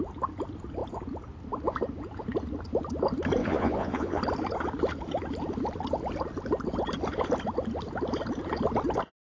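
Liquid bubbling and gurgling, like a boiling flask, with many quick bubbles at once. It grows louder about three seconds in and cuts off suddenly near the end.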